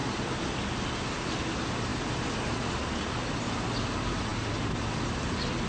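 Steady low rumble of outdoor background noise, with a few faint short high ticks now and then.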